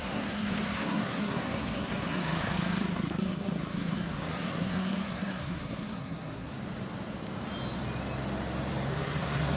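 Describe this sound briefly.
Road traffic: a steady engine hum.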